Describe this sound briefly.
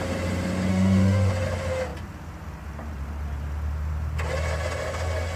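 Vevor 13,000 lb electric winch motor starting and whining steadily as it tensions the line on a tree, its pitch slowly rising under load.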